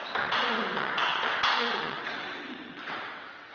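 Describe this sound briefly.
Table tennis rallies: the celluloid ball clicking off rubber paddles and bouncing on the table, in irregular runs with pauses between points. Each hit leaves a short echo.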